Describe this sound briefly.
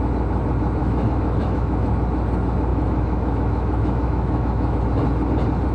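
Diesel engine of an ET122 railcar running with a steady low drone.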